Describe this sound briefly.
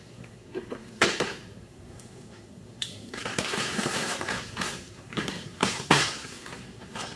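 Small plastic bucket knocking and scraping as loose salt is scooped from a feed sack.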